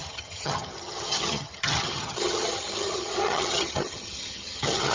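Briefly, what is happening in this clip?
A series of sharp knocks and clicks scattered through.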